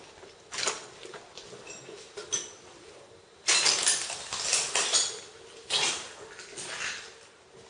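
Footsteps crunching and scraping over debris on a rubble-strewn floor, with clinks. The steps come irregularly, and the loudest crunching runs for about a second and a half from just before the middle.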